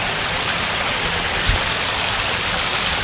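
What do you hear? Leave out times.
Steady rush of a shallow stream running over rocks.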